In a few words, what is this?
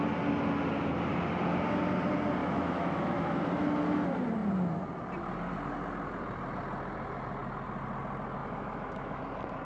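grader engine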